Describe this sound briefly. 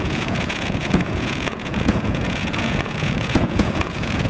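A 25-shot Thunder Rain firework cake firing shot after shot.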